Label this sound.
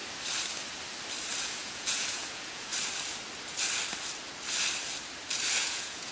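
footsteps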